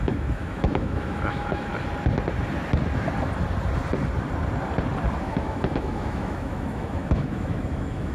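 Aerial firework shells bursting: an irregular run of about a dozen sharp bangs, some in quick pairs, the loudest about seven seconds in.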